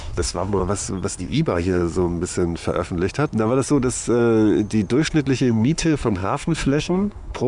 Wem gehört das Land? Was ist sein Preis? Die Besitzverhältnisse im Hafen.
Hamburg, Germany